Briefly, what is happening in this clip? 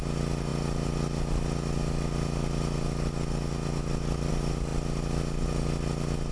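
Triumph Speed Twin's parallel-twin engine and exhaust running at a steady cruising speed. The note holds one even pitch without revving or gear changes.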